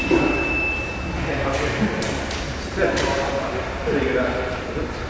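Indistinct voices of people talking in a large hall, with several sharp knocks from grappling on floor mats. A steady high tone sounds for over a second near the start.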